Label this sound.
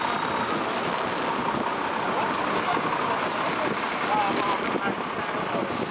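street traffic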